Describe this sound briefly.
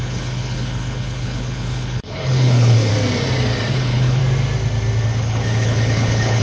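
Boom truck's diesel engine, revved up to drive the crane, running steadily under load with a steady high whine.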